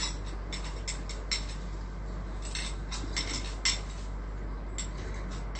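Cutlery clinking against dishes: about a dozen light, irregular taps, the loudest about three and a half seconds in.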